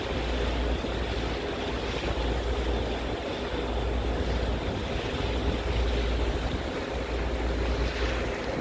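Wind buffeting the microphone in gusts over the steady drone of a ferry's engine, with water rushing past the hull.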